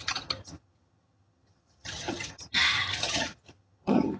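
Chip bag crinkling as it is handled, in short uneven bursts, with a few faint clicks near the start.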